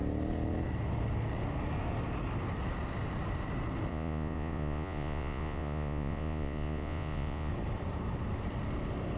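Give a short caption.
Motorcycle engine running under way.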